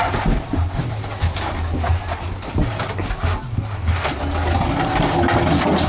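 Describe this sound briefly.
English Springer Spaniel puppies play-fighting, with low growling and whining mixed with scuffling and scattered sharp knocks and clicks throughout.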